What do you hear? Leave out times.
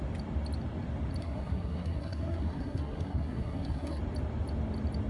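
Cabin noise inside an Embraer ERJ 145 regional jet with twin rear-mounted turbofans on landing.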